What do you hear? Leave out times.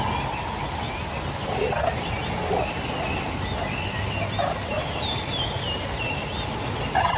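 A moose giving short, low grunts.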